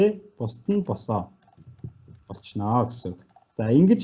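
A man speaking in short phrases, with light computer keyboard or mouse clicks in a pause about halfway through.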